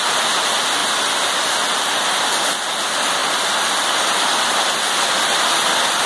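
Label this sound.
rain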